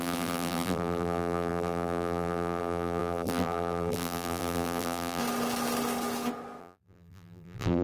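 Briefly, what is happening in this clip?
Electric arc welding on steel rod.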